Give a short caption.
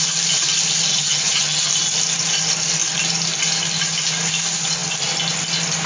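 Fish frying in hot oil in a steel pan: a steady sizzle.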